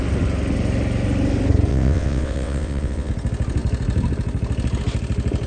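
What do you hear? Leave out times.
Motorcycle engine running while riding along a dirt road, heard from on the bike, with a steady low pulsing.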